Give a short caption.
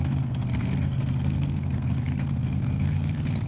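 Modified V8 pulling tractor engine idling with a loud, steady low note.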